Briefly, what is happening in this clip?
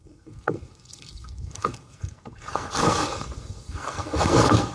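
Fishing net with floats being hauled by hand into a small outrigger boat.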